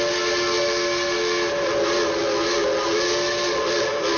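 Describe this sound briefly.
Steam whistles on Lima Shay geared locomotives blowing a long, loud held chord of several tones over a steady hiss of steam.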